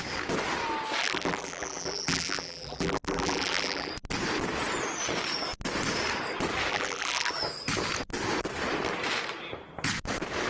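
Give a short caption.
Fireworks display.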